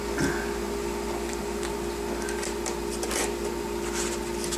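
Hands pressing and working potting mix in around a tomato seedling in a plastic pot: soft rustling of soil with scattered light scratches and clicks, over a steady low hum.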